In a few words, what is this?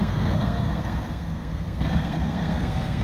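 backhoe loader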